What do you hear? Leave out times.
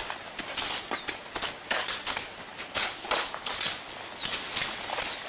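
Tall grass being cut and torn out and ditch soil chopped with hand hoes.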